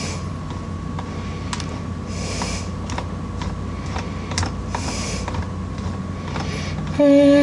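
Scattered keystrokes and clicks on a computer keyboard. A woman's voice comes in briefly near the end, louder than the typing.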